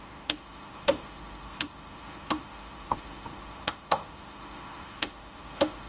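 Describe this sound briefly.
Small relays on an 8-channel relay module clicking on and off as capacitive touch sensor inputs are touched with tweezers.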